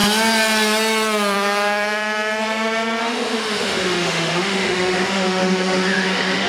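Small racing motorcycle engine running at high revs with a steady, continuous note; its pitch sags about three and a half seconds in and climbs back.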